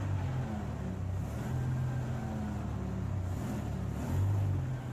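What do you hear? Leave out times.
Engine of a large 22,500 lb Yale riggers forklift running loud and low, revving up and down repeatedly.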